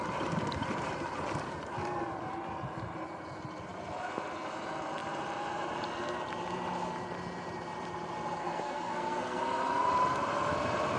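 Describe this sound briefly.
Electric dirt bike's motor whining, its pitch rising as it speeds up and falling as it eases off, several times over.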